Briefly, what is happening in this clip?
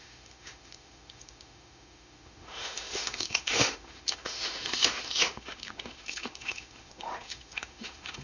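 A person chewing and crunching a mouthful of stir-fried kimchi and pork, in bursts with scattered short clicks between.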